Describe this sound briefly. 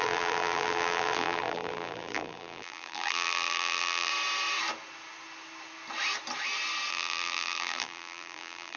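Metal lathe cutting an aluminum tube with a carbide insert tool.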